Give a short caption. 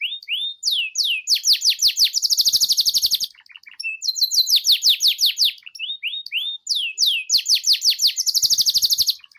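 Domestic canary singing.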